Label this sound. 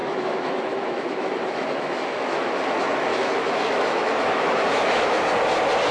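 race cars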